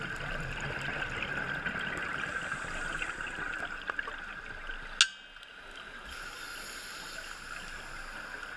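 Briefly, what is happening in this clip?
Underwater sound heard through a GoPro dive housing.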